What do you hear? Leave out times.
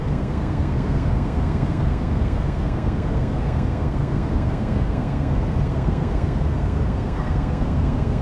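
Steady low rumble and noise of a car ferry's engines and machinery, heard out on deck as the ship comes alongside to berth.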